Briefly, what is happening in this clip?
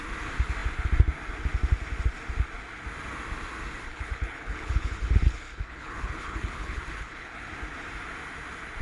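Wind buffeting the microphone of a helmet-mounted action camera.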